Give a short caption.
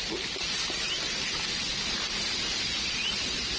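A small knife scraping and trimming the stem of a freshly picked bitter bolete mushroom.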